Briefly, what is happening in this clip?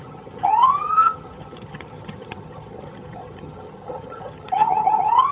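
Police car siren blipped in short rising whoops.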